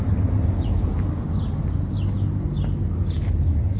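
A bird chirping over and over, short falling chirps about every half second, over a steady low hum.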